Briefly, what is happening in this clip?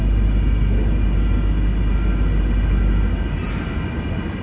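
Boeing 737-800's CFM56-7B turbofan engines running at taxi power, a steady high whine of several tones over a low rumble.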